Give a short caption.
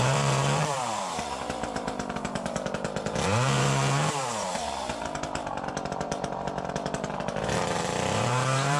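Gas chainsaw's two-stroke engine running at idle and revved up about a dozen times in short bursts, each rev rising and falling back to idle, as it cuts.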